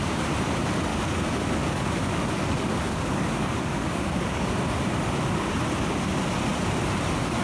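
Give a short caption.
Ocean surf on a sandy beach: waves breaking and washing up the shore in a steady rush of noise that swells and eases only slightly.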